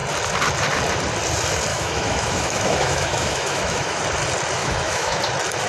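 Tomato masala sizzling in a metal kadai over a wood fire on a mud stove: a steady hiss with a low rumble underneath and a light knock about half a second in.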